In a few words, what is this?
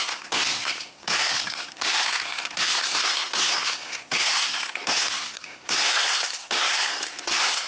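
laptop smashing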